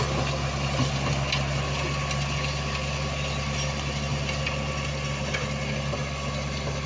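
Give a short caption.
Tractor diesel engine running steadily at high revs, driving a rotary tiller through a flooded paddy field.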